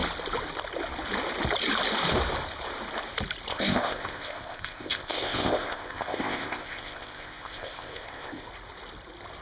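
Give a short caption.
Shallow sea water sloshing and lapping against rocks beside a kayak.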